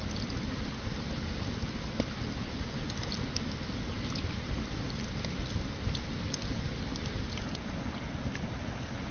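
Wood campfire crackling, with scattered sharp pops over a steady low hiss.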